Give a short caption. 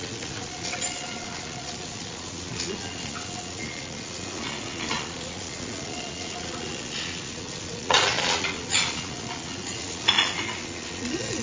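Wagyu beef steaks sizzling on a teppanyaki steel griddle, with a knife, fork and spatulas clicking and scraping on the hot plate.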